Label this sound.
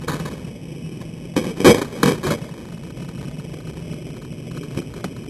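skateboard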